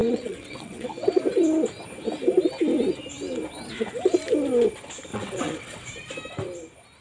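Domestic pigeons cooing in repeated short, wavering phrases about once a second, with faint higher chirps above. The cooing fades out near the end.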